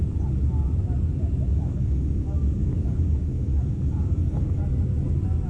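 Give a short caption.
Wind buffeting the microphone.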